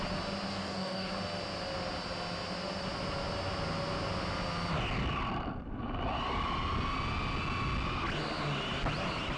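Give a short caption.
Syma X5SC-1 quadcopter's small electric motors and propellers whining steadily, close to the onboard camera's microphone.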